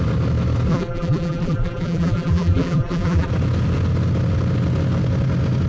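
Engine of a moving road vehicle running steadily, heard from inside the vehicle: a constant low drone mixed with road noise.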